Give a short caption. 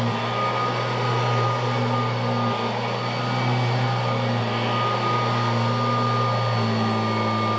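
Kirby Legend II upright vacuum cleaner running on carpet with a newly fitted drive belt: a steady motor hum with a thin whine above it, running reasonably well.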